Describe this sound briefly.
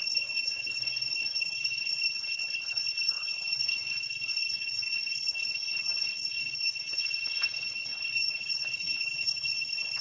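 Insects droning in the forest: one steady high-pitched tone that never breaks. Faint rustles and scrapes from corn husks being peeled and a knife trimming the cob come through now and then beneath it.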